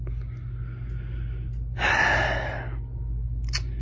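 A man's long sigh about two seconds in, a breathy exhale that fades over about a second. It follows a fainter breath, over a low steady hum, with a single short click near the end.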